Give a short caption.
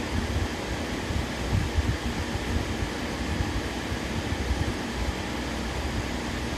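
Steady background hum and hiss.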